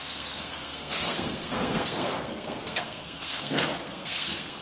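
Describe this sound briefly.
Automatic 12-foot lumber stacker running: air hisses again and again from its pneumatic cylinders as they cycle, over the knocks and clatter of boards and chain conveyors.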